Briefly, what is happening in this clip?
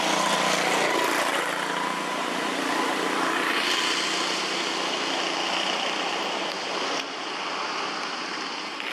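A road vehicle passing.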